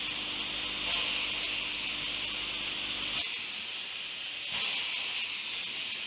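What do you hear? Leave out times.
Automatic soup-pouch packing line running.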